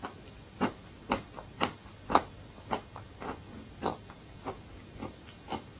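A person chewing a mouthful of soup close to the microphone: soft, wet mouth clicks about twice a second.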